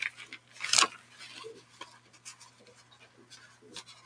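Bible pages being leafed through: a couple of short, soft paper swishes, the loudest about a second in, then a few faint light taps and rustles.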